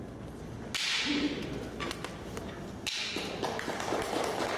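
Two sharp cracks about two seconds apart, then an audience starts applauding and the applause builds.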